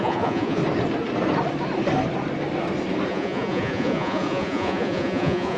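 Gerstlauer Euro-Fighter roller coaster train rolling steadily along its track into the station at the end of the ride, with riders' voices over the running noise.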